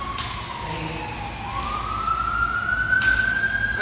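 A distant siren wailing: its pitch slides slowly down, then climbs again through the second half.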